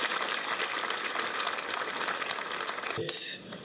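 Crowd applauding: a dense, steady patter of many hands clapping that dies away a little after three seconds in.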